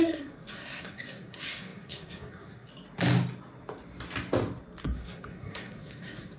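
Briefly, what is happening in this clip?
Babies feeding themselves at a high-chair tray.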